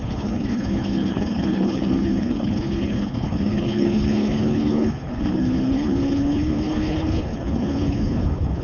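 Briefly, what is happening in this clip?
Husqvarna TE 300 two-stroke enduro motorcycle being ridden, its engine pitch rising and falling with the throttle.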